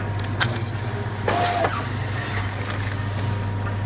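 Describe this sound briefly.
Automatic powder packaging machine running, with a steady motor hum.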